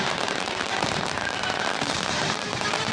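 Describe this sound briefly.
Aerial fireworks crackling and popping.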